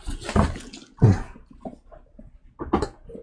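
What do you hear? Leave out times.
Handling noise from an insulated water bottle and its lid: a few separate knocks and clicks with light rattling between them.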